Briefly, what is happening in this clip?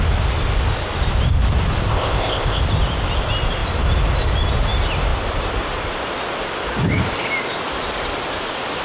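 Outdoor ambience of a grassy clearing.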